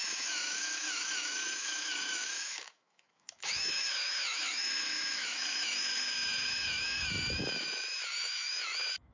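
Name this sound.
power tool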